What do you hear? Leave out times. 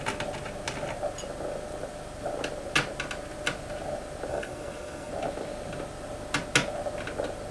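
Screwdriver backing out small screws from an LCD monitor's power board on its sheet-metal chassis: scattered light metallic clicks and ticks, a dozen or so at irregular intervals, over a steady background hiss and hum.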